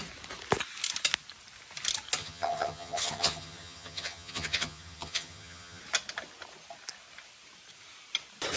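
Hand ratchet wrench clicking in short, irregular runs, with light metal clinks, as the exhaust manifold nuts are tightened.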